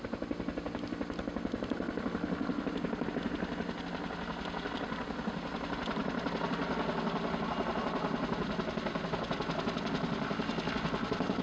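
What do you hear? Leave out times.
Firefighting helicopter flying in with a water bucket slung on a long line and hovering low over a pond, its rotor blades chopping rapidly.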